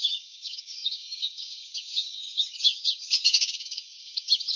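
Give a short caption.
Dense chorus of many small birds chirping and twittering rapidly at a high pitch.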